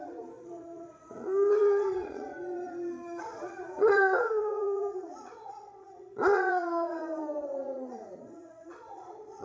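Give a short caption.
Basset hound howling again and again.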